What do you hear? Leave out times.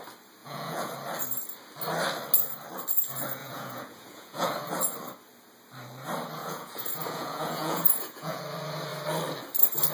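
Dogs growling in play as they tug on a toy together.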